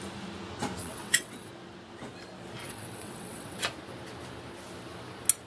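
Metal spoon and fork clinking against a clay pot and a ceramic plate while food is served and cut: four sharp clinks, the last loudest, over a faint steady hum.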